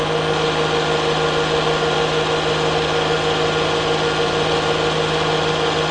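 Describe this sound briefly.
Steady electrical hum with faint hiss and nothing else, a low tone with a higher one above it holding unchanged throughout.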